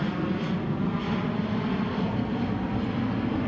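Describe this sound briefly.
Twin-engine jet airliner passing low overhead and flying away: a steady jet-engine rush whose tone sweeps as the aircraft goes over.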